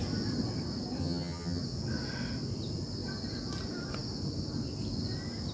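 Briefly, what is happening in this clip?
Night insects such as crickets keep up a steady high-pitched chirring throughout.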